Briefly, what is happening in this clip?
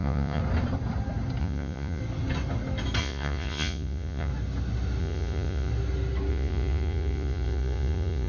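Excavator digging a trench in clay: its diesel engine runs with a steady low rumble while the hydraulics work the boom and bucket, a whine under it shifting in pitch as the arm moves.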